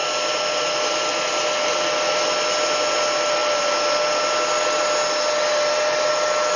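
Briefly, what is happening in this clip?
Homeika P10 cordless stick vacuum running steadily with a high, even motor whine while its floor head passes over carpet, picking up crushed cracker debris.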